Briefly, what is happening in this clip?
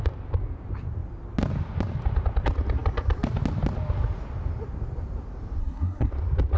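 Starmine fireworks barrage.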